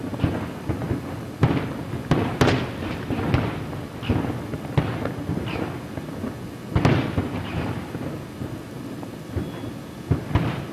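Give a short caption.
Aerial fireworks shells bursting.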